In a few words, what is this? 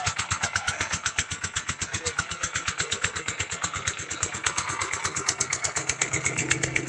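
engine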